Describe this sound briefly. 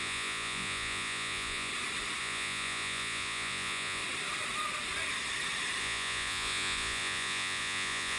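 A mountain stream rushing steadily down a rocky gorge in small waterfalls.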